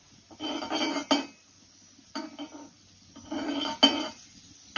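A metal spoon scraping and clinking against a metal bowl and a frying pan as sliced sausage is spooned from the bowl into the pan. It comes as several short scrapes, then a sharp ringing clink near the end.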